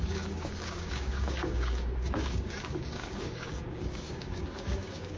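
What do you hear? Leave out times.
Wooden spoon stirring a thick turkey salad dressed with Miracle Whip in a large mixing bowl: soft wet squishing and scraping, with a couple of light knocks of the spoon against the bowl, over a low rumble.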